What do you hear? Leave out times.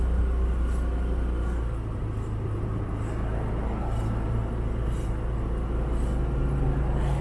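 Road traffic on a multi-lane street, vehicles passing steadily.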